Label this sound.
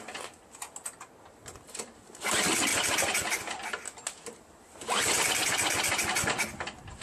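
snowblower engine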